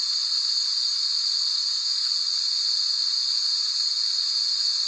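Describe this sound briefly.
Steady, high-pitched white-noise hiss with no low rumble.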